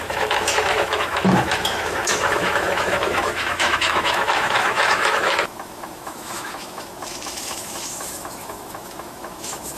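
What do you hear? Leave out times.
Wire whisk beating a thick milk sauce in an enameled cast iron pot: fast wet slopping and the wires scraping the pot.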